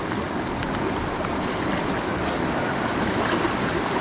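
Shallow, rocky river flowing steadily: a constant, even rush of water over stones and riffles.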